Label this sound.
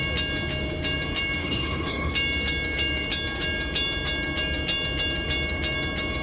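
train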